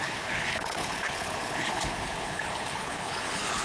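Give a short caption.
Outdoor ambience.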